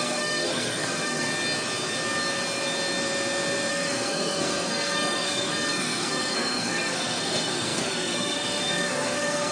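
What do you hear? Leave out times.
Mazak Integrex five-axis machining centre running.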